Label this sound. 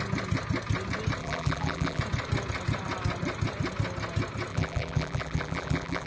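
boat engine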